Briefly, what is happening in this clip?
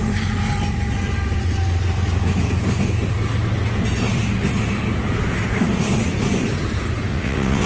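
Norfolk Southern freight train with diesel locomotives passing close by.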